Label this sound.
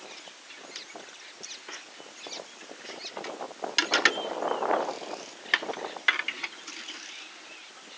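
ambience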